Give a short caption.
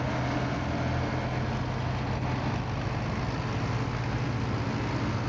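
Antique farm tractor engines running at a steady, unchanging speed: a low, even drone with no revving.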